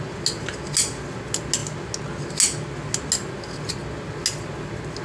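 Vosteed Mini Nightshade crossbar-lock folding knife being flicked open and closed, with about ten sharp metallic clicks as the blade snaps out and shut and the crossbar lock engages. The opening clicks carry a slight ping from the newly fitted stiffer lock springs.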